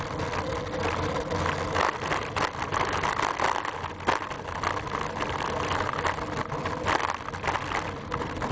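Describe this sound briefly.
Riding noise picked up by a camera on a home-made bike mount: a steady rush of road and wind noise with constant small rattles and knocks from the mount shaking.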